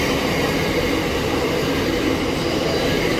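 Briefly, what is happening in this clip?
Container freight train rolling past at close range: a steady rumble and clatter of wagon wheels on the rails.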